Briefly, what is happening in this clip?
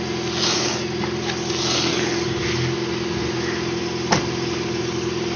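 A hand scraper pushes snow across a car's glass and paintwork in irregular scraping strokes. Under them runs a steady motor hum.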